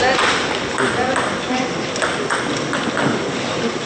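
Table tennis balls knocking off bats and tables elsewhere in the hall: scattered sharp clicks, a few a second at irregular spacing, with faint voices in the background.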